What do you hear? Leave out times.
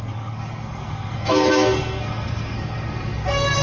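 Heavy trucks driving past with their diesel engines running.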